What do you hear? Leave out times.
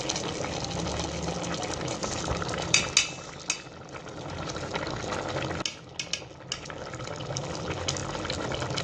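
Chana dal and chicken simmering in water in an aluminium pot, with a steady bubbling, and a few sharp clicks of a metal fork against the pot as the chicken pieces are lifted out.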